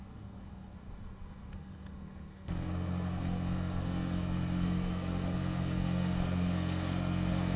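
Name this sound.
outboard motor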